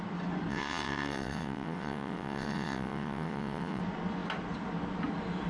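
Metal bar of a bandsaw circle-cutting fixture being slid and shifted in its holder by hand: a short rubbing scrape about half a second in, a few fainter scrapes, and one light click near the end.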